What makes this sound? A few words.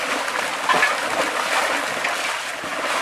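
fish splashing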